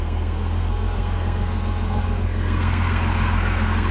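Diesel engine of a motor grader running steadily under load while it tows a stuck caravan on a rope. There is a deep hum throughout, and the engine gets a little louder and rougher from about two and a half seconds in.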